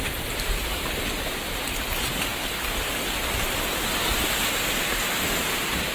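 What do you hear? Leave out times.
Sea surf washing on the shore in a steady hiss.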